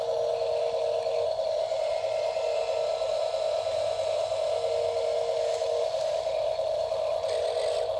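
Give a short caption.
Small electric motor and gearbox of a toy RC dump truck whining steadily as the tipper bed lifts.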